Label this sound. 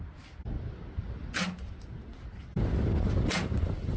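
air rifle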